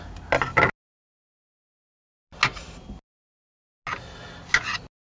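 Two sharp clicks of a kitchen knife against a plate while cutting food, about a second and a half apart, amid long stretches of silence.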